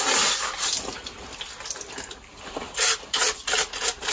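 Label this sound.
scrubbing brush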